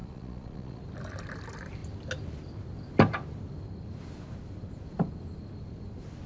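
A brief, soft pour of wine into a cup, then three light clicks like vessels set down on a table, the loudest about halfway through, over near-silent room tone.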